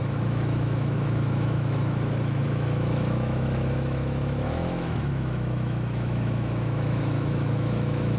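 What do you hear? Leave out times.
Polaris 570's single-cylinder engine running under throttle on the trail. The engine note dips and picks up again a few times.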